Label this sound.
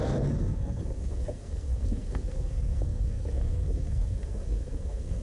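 wind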